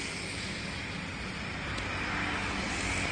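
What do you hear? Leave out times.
Steady low hum and rumble of distant motor traffic, with a hiss of outdoor noise over it and no sudden events.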